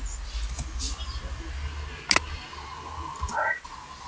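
A single sharp computer mouse click about two seconds in, with a few faint ticks before it, over a faint low hum.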